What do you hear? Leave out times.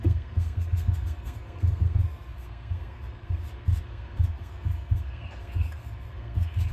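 Dry brush worked over a glued-down paper napkin on a cutting board, making soft, irregular low thumps and rubbing as it presses the napkin flat and pushes out air bubbles.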